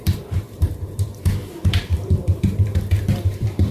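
Oiled palms patting and slapping a thin sheet of msemen dough against a countertop to stretch it out: a run of soft, wet slaps, about three or four a second.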